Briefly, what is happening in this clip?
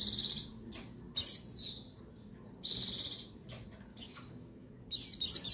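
White-eye (pleci) calling.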